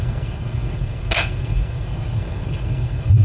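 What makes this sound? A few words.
mint leaves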